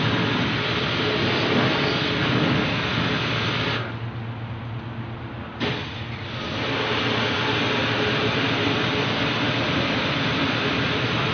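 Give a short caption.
Water spray washing down a refrigeration evaporator unit: a steady hiss over a low machine hum.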